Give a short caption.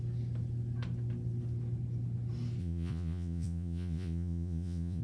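Steady low room hum, with faint, scattered squeaks and taps of a marker on a whiteboard.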